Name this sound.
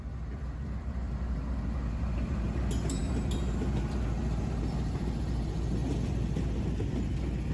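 freight train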